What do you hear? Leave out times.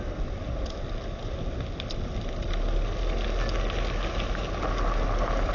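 Mountain bike riding: steady rolling rumble of the tyres and wind on the microphone, with scattered small crackles and clicks of grit and gravel under the tyres.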